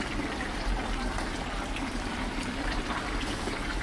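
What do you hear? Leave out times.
Steady rain with water trickling and splashing, many small drops ticking throughout.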